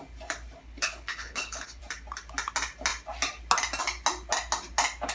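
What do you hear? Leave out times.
Rapid light clicks and taps of small plastic cups being handled while meltwater is poured into a plastic measuring cap.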